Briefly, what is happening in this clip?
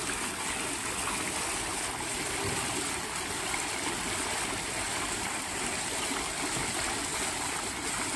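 Decorative fountain running steadily: water pouring down a wall-like water curtain and a row of small foaming jets splashing, a continuous even rush of water.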